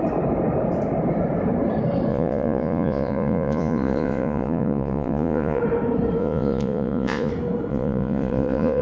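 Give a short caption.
Madrid Metro Line 3 train running through a tunnel, heard from inside the car.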